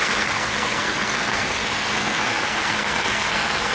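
Chopped vegetables and black beans sizzling in a hot stainless steel pan, a steady even hiss.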